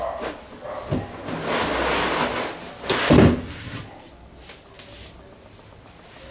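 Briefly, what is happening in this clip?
Polythene wrap rustling and crinkling, with short squeaks from the foam packing blocks, as a flat-screen TV is unpacked from its carton.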